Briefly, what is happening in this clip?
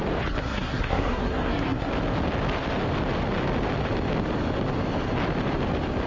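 Yamaha R15's single-cylinder engine pulling away from a standstill and accelerating up through the gears.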